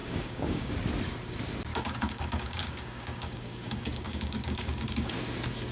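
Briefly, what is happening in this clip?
Typing on a slim tablet keyboard case.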